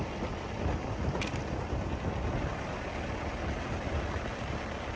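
A car driving steadily along a road, with a constant hum of engine and tyre noise. A single short click sounds about one and a half seconds in.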